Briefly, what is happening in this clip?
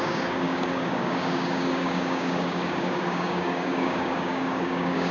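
São Paulo Metro Line 1 train humming at the platform: a steady electric and mechanical drone with a few held low tones.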